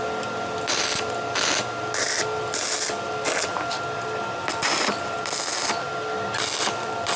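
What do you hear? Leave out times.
Electric arc welding of steel tube.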